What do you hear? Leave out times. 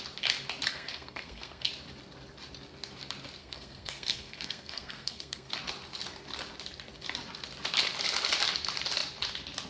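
Kitchen clatter: a spoon scraping and knocking in a mixing bowl and utensils handled on the counter, with many sharp clicks, over a faint steady hum.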